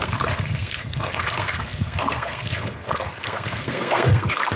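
Shallow lake water splashing and sloshing around a canoe as it is pushed through it by hand, with irregular wading steps.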